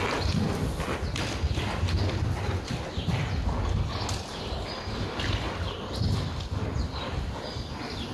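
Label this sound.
horse hooves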